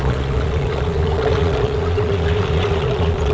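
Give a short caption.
Water rushing along the hull of a small sailboat under way, with wind and a steady low hum underneath.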